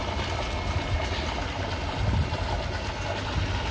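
A motor running steadily with a low hum under a faint hiss.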